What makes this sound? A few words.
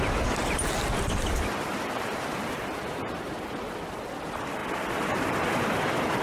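stream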